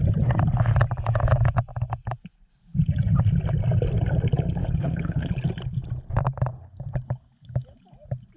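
Scuba regulator exhaust bubbles heard underwater, bubbling and crackling in two long exhalation bursts with a short pause between, then tapering off to scattered bubble pops and clicks.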